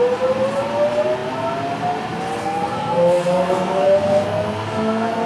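JR West 207 series train's VVVF inverter traction motors whining as the train pulls away and accelerates, several tones gliding slowly upward together over the running rumble, heard from inside the carriage.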